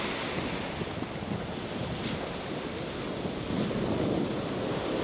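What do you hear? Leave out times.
Sea surf breaking on a sandy beach, with wind buffeting the microphone.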